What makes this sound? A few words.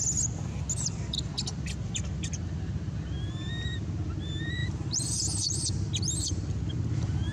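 macaque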